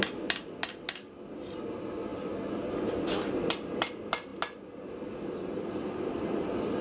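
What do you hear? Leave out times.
Hand hammer striking a hot cable-Damascus steel blade on an anvil, forging it out in six quick bursts of several blows each. A steady rushing noise runs beneath and between the bursts.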